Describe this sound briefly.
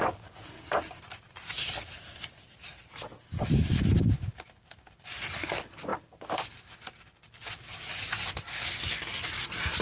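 Paper pages of a thick hardcover coloring book being turned by hand: faint, scattered rustles and swishes of paper.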